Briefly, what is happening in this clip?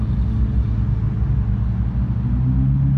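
Supercar engines idling and crawling along in a slow line, a steady low drone.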